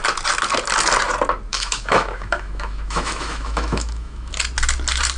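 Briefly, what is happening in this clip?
Trading card packaging being handled and opened by hand: crinkling and tearing with scattered taps and clicks.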